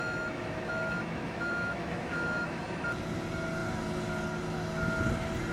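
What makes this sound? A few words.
warning beeper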